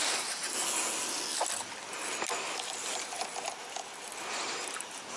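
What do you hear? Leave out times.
Handling noise from a baitcasting rod and reel: two sharp clicks.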